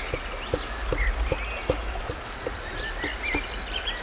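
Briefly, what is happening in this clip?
Serbian chef's knife chopping twigs off a green branch.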